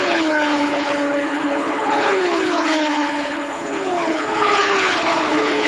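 IndyCar 3.5-litre V8 engines at racing speed on an oval, several cars passing in turn, each engine note falling in pitch as it goes by.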